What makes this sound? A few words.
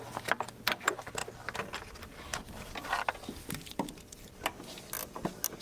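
ratchet wrench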